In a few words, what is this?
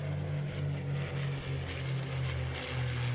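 aircraft engine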